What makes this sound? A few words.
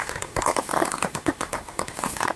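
whispering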